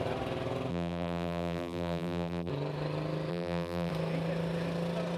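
Modified diesel pickup truck engine running at the starting line of a truck pull, its pitch climbing slowly as the revs are brought up before the launch.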